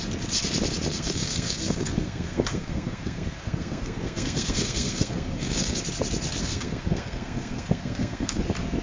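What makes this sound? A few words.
scraping tool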